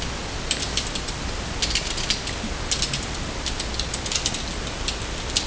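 Typing on a computer keyboard: several quick runs of key clicks, starting about half a second in, over a steady low hiss.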